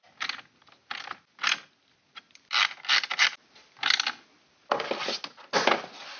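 Ratchet wrench clicking in short bursts, about eight strokes with pauses between them, tightening nuts on the battery terminal and fuse block.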